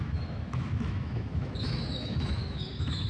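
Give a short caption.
Basketball bouncing on a gym's hardwood court during play.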